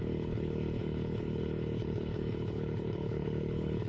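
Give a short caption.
MRF 140 RC-Z pit bike's four-stroke single-cylinder engine running for the first time, holding a steady fast idle.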